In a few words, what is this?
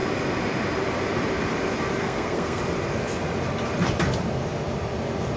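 train door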